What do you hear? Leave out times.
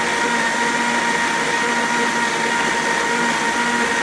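Vitamix blender motor running steadily with a high whine over a whooshing churn as it blends a full jar of vegetables and fruit into juice.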